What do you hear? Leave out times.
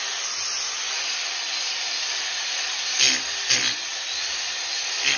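Cordless drill spinning a sanding disc against charred wood, abrading the burnt surface.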